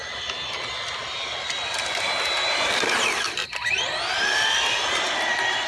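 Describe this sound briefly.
Electric RC car's motor and gears whining as it drives on asphalt, the pitch rising and falling with the throttle.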